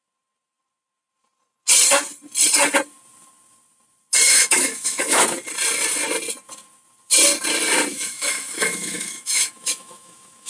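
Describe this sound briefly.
Hollowing tool cutting inside a spinning holm oak hollow form on a wood lathe.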